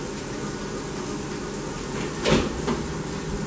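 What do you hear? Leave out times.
Food frying in a pan on a gas stove, a steady sizzle, with a few sharp knocks and clatters of kitchen handling.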